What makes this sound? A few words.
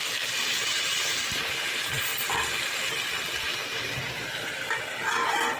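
frying pan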